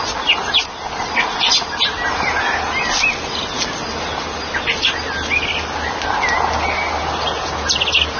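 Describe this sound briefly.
Small birds chirping again and again over a steady outdoor background. Underneath is the hum of honeybees around an open hive.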